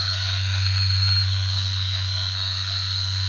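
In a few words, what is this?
polisher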